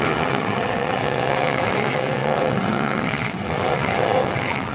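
Several demolition derby cars' engines running and revving hard at once, a dense mix of engine noise with pitches rising and falling.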